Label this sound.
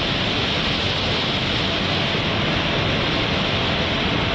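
factory machinery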